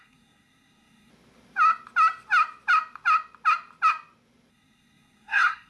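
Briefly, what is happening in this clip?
Titanium pot-style turkey call played with a striker, giving three runs of rhythmic turkey yelps separated by short pauses.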